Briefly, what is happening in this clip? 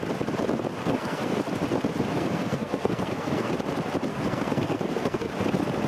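Steady wind rush and road noise from a vehicle driving at speed, with wind buffeting the microphone.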